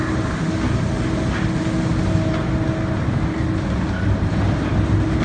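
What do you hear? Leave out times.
Tunnel car wash machinery running on a passing car: hydraulic cloth wrap brushes and hanging cloth curtains spinning, swishing and slapping against the body, over a steady machine hum with scattered knocks.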